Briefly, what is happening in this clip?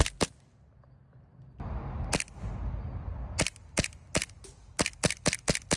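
Lancer Tactical Knightshade Hi-Capa gas blowback airsoft pistol firing.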